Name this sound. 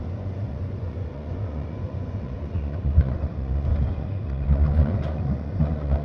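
excavator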